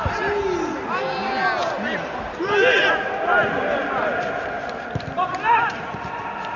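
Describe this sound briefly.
Football players calling out to each other on the pitch, single shouts standing out over a quiet background, with a few thuds of the ball being kicked.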